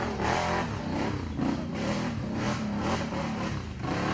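Quad bike (ATV) engines running and revving on a steep muddy climb, the engine pitch rising and falling unevenly.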